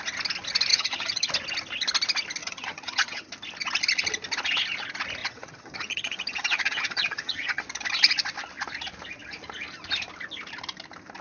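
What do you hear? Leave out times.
A flock of budgerigars chattering continuously, many birds calling at once in a dense mix of short chirps and squawks.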